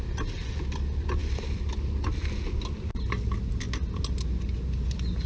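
Irregular clicks and ticks of tools on a car's jack and wheel: a hydraulic floor jack being pumped to raise the car, then the wheel bolts being undone. A steady low rumble runs underneath.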